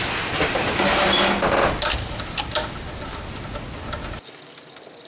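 Light ticking and clicking of a hand tool and metal parts as a bolt is threaded into a new idler pulley on the engine's belt bracket. It drops away to near silence about four and a half seconds in.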